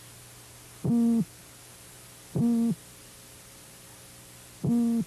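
Male toadfish giving its courtship call, the boatwhistle: three short hoots at a steady pitch, each about a third of a second long, spaced a second and a half to two seconds apart.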